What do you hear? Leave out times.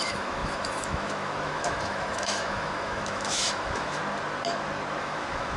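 Small scattered clicks and taps of a screwdriver and small metal carburetor parts against the carburetor body and a wooden table.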